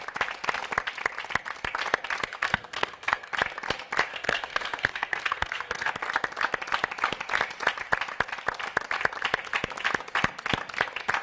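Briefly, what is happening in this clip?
A long, steady round of applause from a studio group clapping together.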